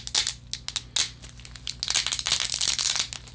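Thin supports of clear ABS-like resin snapping and crackling as gloved hands break them off a resin-printed figure, a run of sharp cracks in uneven clusters that grows densest about halfway through.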